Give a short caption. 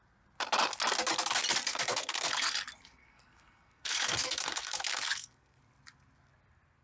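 Plastic toy car cracking and crunching under a car tyre, in three bouts of dense crackling with a few sharp cracks in the last.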